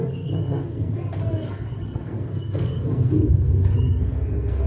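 Mack Rides dark-ride gondola rolling along its track: a steady low rumble that grows louder about three seconds in, with short high wheel squeaks and a few clacks.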